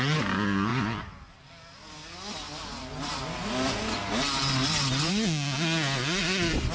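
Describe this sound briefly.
Youth dirt bike engines revving, their pitch climbing and falling over and over with throttle and gear changes as riders pass.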